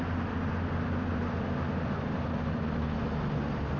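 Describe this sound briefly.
Road traffic noise, a continuous rush of passing vehicles with a low hum, slowly growing louder.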